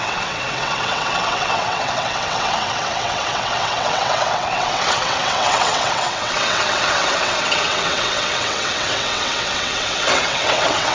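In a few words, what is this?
hand mixer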